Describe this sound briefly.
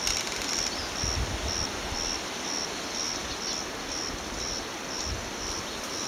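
Shallow river water running over a riffle, a steady rushing.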